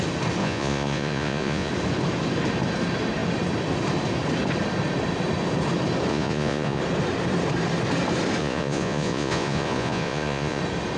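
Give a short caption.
Freight train of loaded tank cars rolling steadily past at close range: continuous steel-wheel rumble and rattle with a rapid clickety-clack of wheels over the rail joints.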